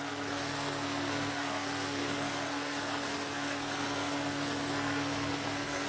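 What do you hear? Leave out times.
Tow boat's engine running steadily at towing speed, a constant drone with a steady rushing noise over it.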